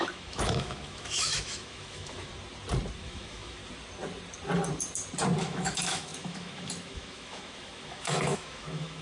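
Scattered clicks and knocks of small parts and tools being handled on a large-scale RC truck's chassis, the loudest about half a second in and another sharp one near the end. A low steady hum comes and goes underneath.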